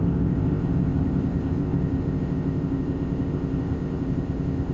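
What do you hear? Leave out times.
Cabin noise inside a Boeing 737-700 on approach: the steady low rumble of its CFM56-7B engines and rushing airflow past the fuselage.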